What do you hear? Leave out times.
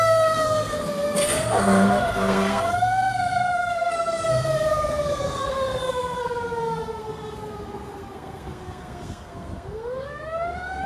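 Fire engine siren wailing in slow rising and falling sweeps.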